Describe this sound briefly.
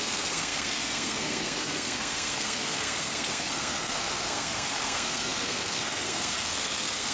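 Honey bees buzzing around their hive: a faint, steady hum with a few wavering tones, over an even hiss.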